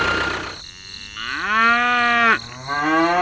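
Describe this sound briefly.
A tractor engine runs steadily for most of the clip.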